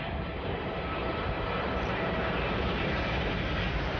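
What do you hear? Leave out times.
Twin-engine Boeing 777 jet airliner landing.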